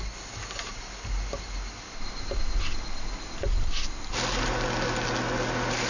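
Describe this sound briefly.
Kitchen knife cutting on a cutting board. There are three separate chops through cucumber early on.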